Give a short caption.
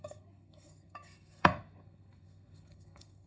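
A wooden spoon scraping and knocking cooked cubed meat out of a pot into a ceramic baking dish: irregular taps and scrapes.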